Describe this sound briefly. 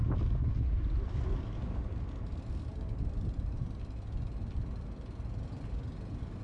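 Wind rumbling on the microphone of a moving bicycle, over the noise of bicycle tyres rolling on paved lanes.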